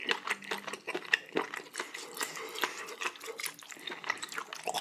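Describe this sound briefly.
Wet spoon-and-liquid sounds from a bowl of spicy jjamppong broth as rice is mixed into the soup.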